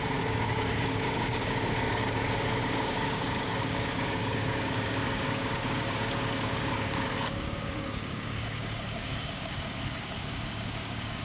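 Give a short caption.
Jeep Grand Cherokee WJ under the hood with the engine running and a newly fitted electric radiator fan motor running noisily: the new fan motor is faulty and sounds bad.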